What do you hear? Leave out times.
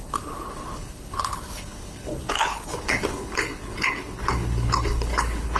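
Close-miked chewing of candy.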